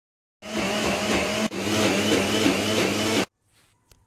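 Electric mixer grinder running at full speed, grinding batter in its jar. It starts abruptly just over half a second in, breaks for an instant, and cuts off sharply about three and a half seconds in.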